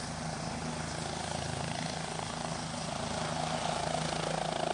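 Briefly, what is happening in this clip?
Bell 429 twin-turbine helicopter hovering low, its rotor and turbines running steadily, the sound swelling and easing slightly as it holds position.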